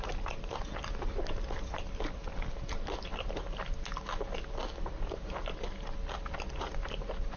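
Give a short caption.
Close-miked biting and chewing of yangjangpi: crunchy julienned vegetables and glass noodles wrapped in a soft steamed bun, with irregular crunches and wet mouth clicks. A steady faint hum sits underneath.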